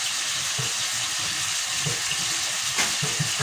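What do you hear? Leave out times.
Chicken pieces sautéing in oil with ginger, garlic and onion in a saucepan, giving a steady sizzling hiss.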